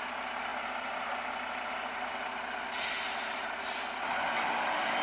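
Mack LEU refuse truck with a McNeilus front loader and Curotto-Can arm running, its diesel engine humming steadily, with two loud hisses of released compressed air about two and a half seconds in. Near the end the engine gets louder.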